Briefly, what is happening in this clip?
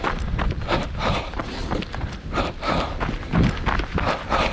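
A runner's footsteps crunching on a gravel path at a steady running pace, each stride a short scuff of shoe on loose gravel.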